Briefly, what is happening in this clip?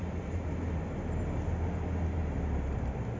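Volvo 8400 city bus under way, heard from inside the cabin: a steady low engine drone over road and tyre noise.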